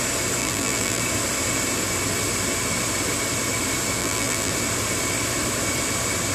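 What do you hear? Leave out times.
Gas furnace draft inducer motor running steadily, a constant even rush of air and motor noise, while the hot surface igniter heats up ahead of the burners lighting.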